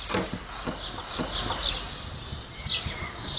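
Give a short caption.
Small birds chirping and twittering throughout.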